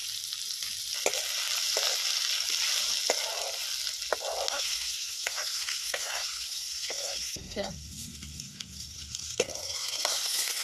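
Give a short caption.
Chopped onions sizzling in hot oil in a metal kadai, with a steady frying hiss. A steel spoon stirring them scrapes and clinks against the pan.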